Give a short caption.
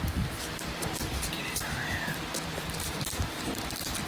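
Plastic shrink wrap on a phone box crackling as a knife blade slits it and fingers work it loose: irregular sharp crinkles and clicks.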